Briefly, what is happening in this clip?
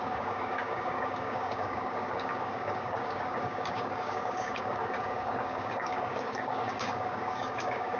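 A thick tamarind gravy bubbling in a steel pot on an induction cooktop, with scattered small pops and the occasional clink of a ladle against the pot, over a steady hum.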